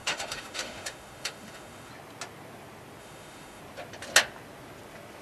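Light clicks and taps of hard plastic deer-feeder parts and small screws and washers being handled and fitted together, a cluster of them at first, then a few scattered ones, with one sharper click about four seconds in.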